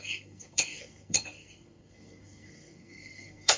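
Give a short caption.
Cutlery scraping and clinking against a ceramic bowl while scooping couscous.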